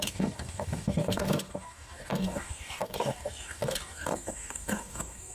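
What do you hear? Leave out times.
A steel cleaver chopping firm green teoon fruit into chunks on a wooden cutting board. Sharp, irregular knocks come in quick clusters, with short pauses between them.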